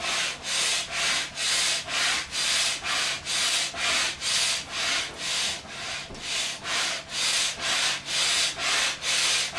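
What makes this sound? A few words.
air pump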